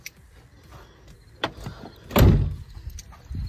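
A Hummer H2's driver's door shut once with a single heavy slam about two seconds in, a lighter click coming a moment before it.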